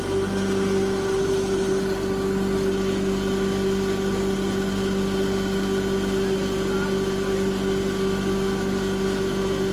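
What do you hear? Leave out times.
Electric-motor-driven wood grinding machine (sawdust pulverizer) running steadily under load as wood shavings are fed into its hopper: a loud, even mechanical drone with a steady hum.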